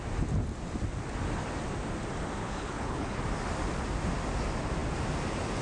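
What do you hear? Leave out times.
Wind-driven storm waves on a large lake, breaking and churning in a steady loud rush of surf.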